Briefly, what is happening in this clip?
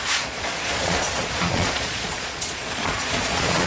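Clothing fabric rustling and swishing as a tight jacket is tugged and swung up over the shoulders in a struggle to get an arm into its sleeve.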